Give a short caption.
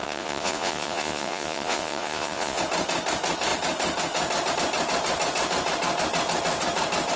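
CNY E960 computerized embroidery machine stitching steadily at a fast, even rate, its needle mechanism running without pause as the hoop carries the fabric through the design.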